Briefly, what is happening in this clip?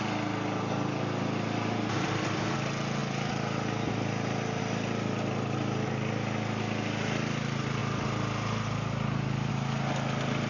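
The 12-horsepower Briggs & Stratton engine of a 1987 Simplicity SunRunner lawn tractor running steadily while the tractor is driven.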